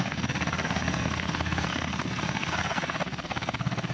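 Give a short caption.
Heavy engines running steadily, a continuous low drone with a broad rushing noise over it that holds an even level.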